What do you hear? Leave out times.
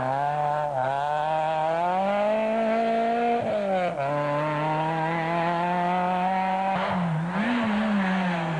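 Rally car engines revving hard as the cars come through one after another, the pitch climbing through each gear and dropping sharply at each change or lift, several times over.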